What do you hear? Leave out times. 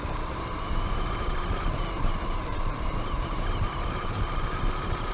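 RC buggy's electric drive motor and gears whining as it drives over grass, the pitch rising and falling with its speed.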